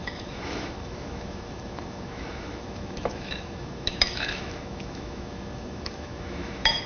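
A fork clinking a few times against a ceramic bowl while a floured pork chop is turned in beaten egg, the clearest clink ringing briefly near the end; otherwise quiet.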